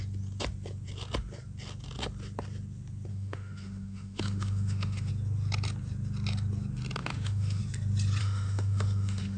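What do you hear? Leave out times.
Close, repeated crunching and scraping with many sharp clicks over a low steady hum.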